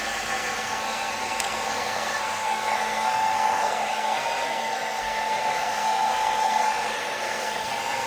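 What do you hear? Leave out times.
Remington Power Dry 2000 hair dryer switched on.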